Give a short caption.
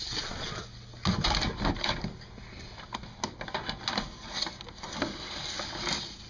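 Handling noise of someone reaching around behind a pet cage to catch a ferret.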